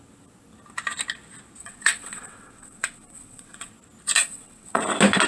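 Handling noise as a small metal alcohol lamp is slid into the slot in the bottom of a wooden engine base. There are scattered light clicks and knocks about a second apart, then a louder cluster of rattling clicks about four and a half seconds in.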